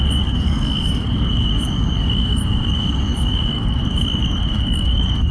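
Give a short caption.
Grass insects chirping at night in a steady, unbroken high trill on one pitch.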